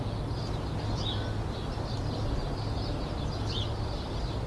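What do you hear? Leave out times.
Outdoor ambience: small birds chirping in short calls over a steady low rumble.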